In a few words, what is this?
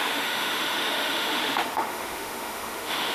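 radio static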